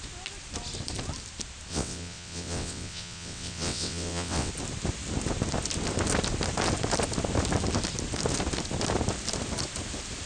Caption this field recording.
the barrier tape around a small grasland und a tree flutters in the a moderate breeze. (tech: SD702 2xNT1a)